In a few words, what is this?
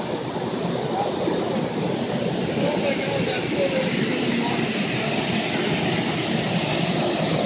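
waterfall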